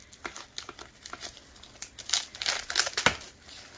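Scissors cutting into a plastic bag, the plastic crinkling in a string of irregular crackles and snips that grow busier and louder about halfway through.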